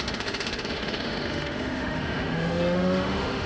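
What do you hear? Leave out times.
Motorcycle engines running.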